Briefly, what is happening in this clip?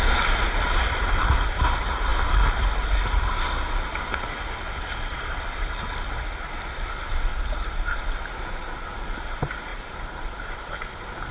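River water rushing and splashing around a kayak, heard from a camera at the waterline with a low rumble from wind and water on the microphone.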